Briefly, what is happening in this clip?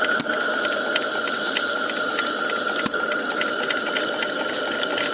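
A gas-fired 32 mm gauge live-steam locomotive hissing steadily, with a rapid fine ticking under the hiss.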